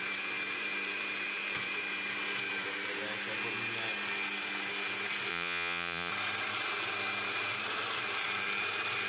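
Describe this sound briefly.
Countertop electric blender running at a steady pitch, blending garlic and seasonings into a liquid marinade.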